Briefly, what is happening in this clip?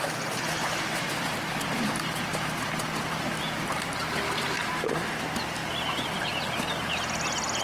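A horse trotting on a sand arena's footing, its hoofbeats soft over a steady outdoor background.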